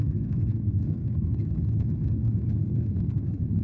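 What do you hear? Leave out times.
Steady low rumble of an airliner's cabin in flight: engine and airflow noise heard from a window seat as the plane climbs.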